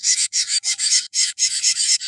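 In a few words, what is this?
nestling bird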